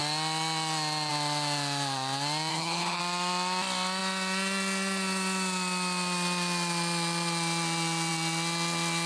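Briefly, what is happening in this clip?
Stihl MS271 Farm Boss two-stroke chainsaw running at full throttle through an oak log, its pitch dipping a few times as it bogs in the cut.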